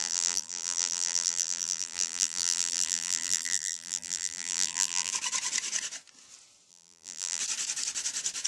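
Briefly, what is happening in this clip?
Hand-drill fire-making: a wooden spindle tipped with a pineapple-top plug, spun rapidly back and forth between the palms in the socket of a trumpet creeper hearth board, making a steady fast rubbing as it drills for an ember.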